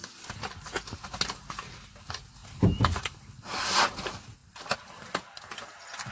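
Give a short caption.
Sri Lankan elephant herd close by in scrub: scattered crackling and rustling of vegetation as the elephants shift and feed.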